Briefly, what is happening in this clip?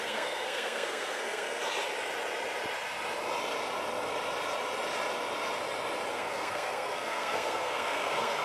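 Acetylene torch flame running with a steady, loud hiss while melting sterling silver in a crucible.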